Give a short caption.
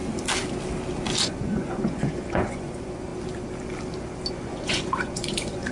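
Handfuls of salted, julienned cucumber being wrung out by hand: faint wet squishes and scattered drips and splashes of cucumber water falling into a glass measuring cup.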